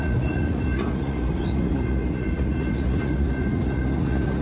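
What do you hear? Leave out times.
CN mixed freight train's autorack cars rolling past at a grade crossing: a steady, loud rumble of wheels on rail with clickety-clack over the joints. A steady high-pitched ringing tone carries on above it throughout.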